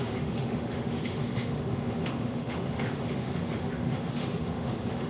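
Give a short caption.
Steady room noise with a low hum, broken by a few faint, scattered clicks and taps.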